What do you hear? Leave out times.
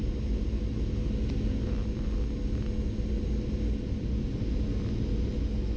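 Steady cabin noise of a Boeing 737-800 on final approach: the CFM56 turbofans and rushing air give a constant low rumble.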